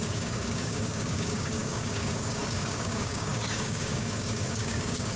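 Hot oil sizzling steadily in a kazan, with faint scattered crackles.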